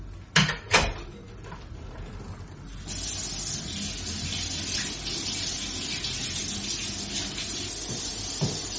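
Two sharp knocks, then a kitchen tap turned on about two and a half seconds in, running water steadily into the sink.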